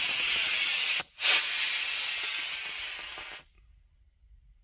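Boosted Bertha two-stage model rocket launching on black-powder motors. The C6-0 booster hisses loudly for nearly two seconds and breaks off at staging. The sustainer motor then lights with a fresh hiss that fades as the rocket climbs away, dying out about three seconds in.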